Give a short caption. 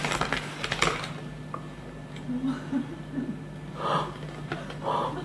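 A bunch of keys jingling and a paper envelope rustling as it is handled and opened.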